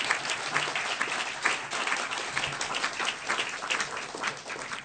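Audience applauding, dense and steady clapping that starts to die away near the end.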